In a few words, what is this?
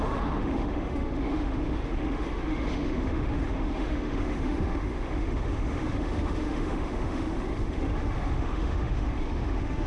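wind noise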